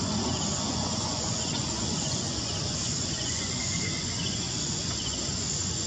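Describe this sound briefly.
Insects, crickets or cicadas, buzzing steadily in the forest over a low background rumble, with faint short chirps now and then.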